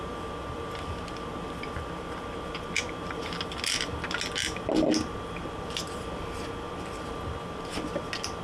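Handling noise from a 3D-printed plastic lure body turned and pressed in the fingers while stick-on fish eyes are applied: scattered light clicks and taps, with a louder knock about five seconds in and a few faint clicks near the end.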